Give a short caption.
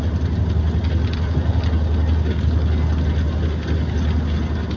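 Steady low rumble and running noise of a moving passenger train, heard from inside the coach.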